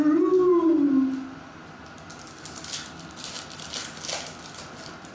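A man's voice holding a long, wavering, wordless tone for about two seconds. Then comes a burst of crinkling and tearing as a foil trading-card pack wrapper is ripped open.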